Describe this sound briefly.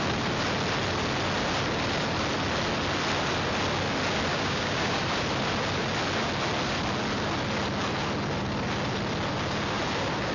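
Heavy wind buffeting on a GoPro's microphone, very loud and steady, over the even drone of a motorcycle engine at cruising speed.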